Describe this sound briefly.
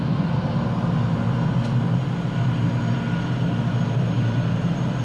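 Military helicopters flying overhead.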